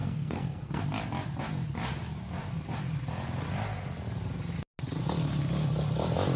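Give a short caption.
Off-road dirt bike engines running continuously on a trail.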